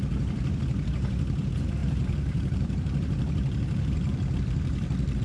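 ATV engine idling steadily, a constant low drone.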